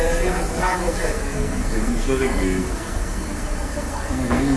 Porto, Praça da Libertade, cafè